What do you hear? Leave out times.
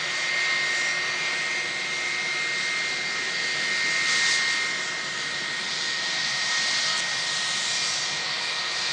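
The two IAE V2527 turbofan engines of an Airbus A320-200 at taxi power: a steady high whine over a broad rushing hiss, the level rising and falling a little as the aircraft taxis past.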